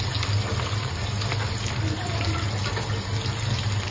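Sliced onions sizzling in hot oil in an iron kadhai, a steady hiss with small crackles as they begin to fry.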